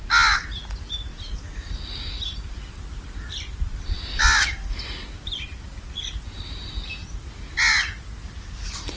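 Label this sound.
crow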